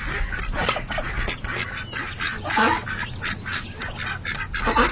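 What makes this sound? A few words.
duck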